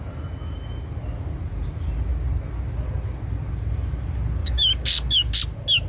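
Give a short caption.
Caged khướu bông cúc (a Vietnamese laughingthrush-type songbird kept as a decoy) calling.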